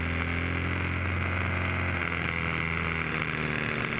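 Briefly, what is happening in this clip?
Harley-Davidson Softail's 147 cubic-inch stroker V-twin, breathing through a Burns stainless Lowrider X exhaust, pulling hard in a timed full-throttle run to 90 mph.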